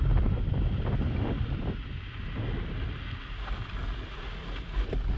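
Wind rumbling on the microphone of a bike-mounted action camera while cycling over packed snow, easing off about two seconds in, with a few faint crackles.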